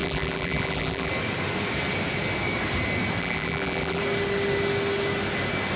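Jet aircraft engines running steadily: an even rush with a high whine held at a constant pitch.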